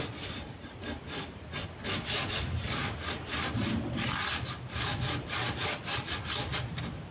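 Bristle paintbrush scrubbing oil paint back and forth across a painted plywood board, a dry scratchy rubbing in quick repeated strokes, about two or three a second. Faint at first, loudest through the middle, then fading near the end.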